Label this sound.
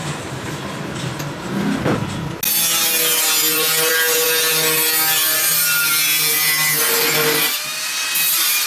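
angle grinder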